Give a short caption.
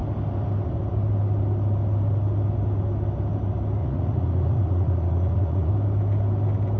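Turboprop airliner's engine and propeller drone heard inside the cabin, steady, with a strong low hum from the propeller.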